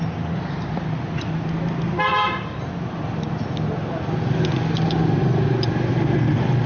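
A vehicle horn gives one short toot about one and a half seconds in, over a steady low traffic or engine rumble.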